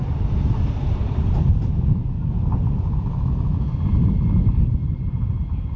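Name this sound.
electric train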